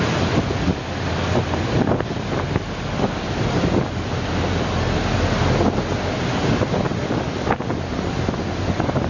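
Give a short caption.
Water churning in the wake behind a moving boat, with wind rushing on the microphone, over a steady low drone from the boat's engines.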